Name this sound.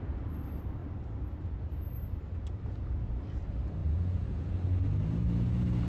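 engine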